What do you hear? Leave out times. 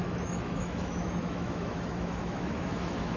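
Busy city street traffic: a steady low engine hum from vehicles running close by.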